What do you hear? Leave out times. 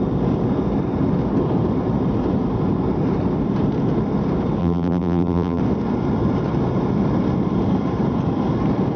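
Jet engine noise heard inside the cabin of a McDonnell Douglas DC-9-30 during its takeoff roll and liftoff: the rear-mounted Pratt & Whitney JT8D engines at takeoff power, a loud, steady rush with the rumble of the wheels on the runway.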